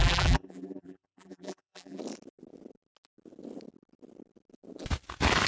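A short burst of rumbling noise lasting well under a second, then near silence, with a few faint sounds returning near the end.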